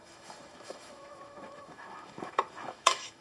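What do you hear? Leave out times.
Handling noises from lifting a thermal rifle scope out of its case: soft rustling and a few clicks.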